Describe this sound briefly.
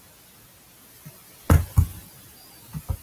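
A few faint computer mouse clicks, scattered and sharp.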